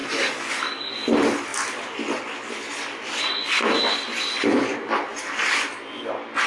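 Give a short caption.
Plastic packing bag rustling and crinkling, with scattered knocks and thuds of cardboard and packing, as a flat-screen TV is pulled out of its box and unwrapped.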